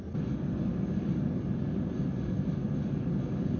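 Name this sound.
gas forge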